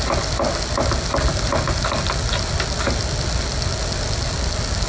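DALSTRONG Shogun Series steak knife sawing back and forth through a cooked steak on a plastic cutting board, making a faint run of light clicks about three a second that stops about three seconds in.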